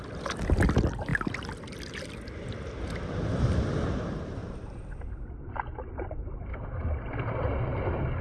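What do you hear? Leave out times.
Choppy sea water sloshing and splashing around a camera held at the water's surface.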